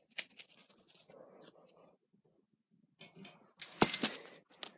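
Plastic rods and joints of a collapsible expanding toy ball clicking and rattling as it is handled, with a louder clatter about four seconds in.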